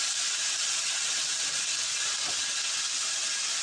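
A steady, even hiss of oil sizzling in a steel pan on the stove.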